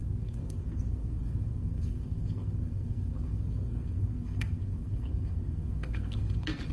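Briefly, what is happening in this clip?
Person drinking cola from a plastic bottle: faint sips, swallows and mouth clicks over a steady low hum.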